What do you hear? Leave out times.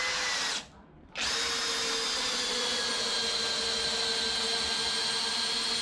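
Skil PWRCORE cordless drill/driver driving a 25 cm screw into a wooden post.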